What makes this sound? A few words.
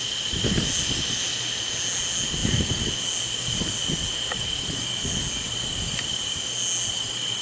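crickets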